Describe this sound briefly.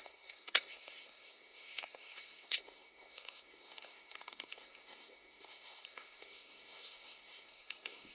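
Steady high-pitched insect chorus with a few short runs of three or four chirps. Scattered knocks and rustles sound over it.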